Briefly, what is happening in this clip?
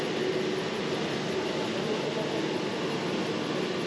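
Wheels of a Wiegand summer toboggan sled rolling along its stainless-steel trough: a steady, dense running noise with a faint hum in it.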